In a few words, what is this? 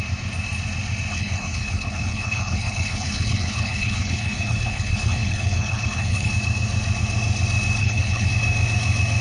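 diesel locomotive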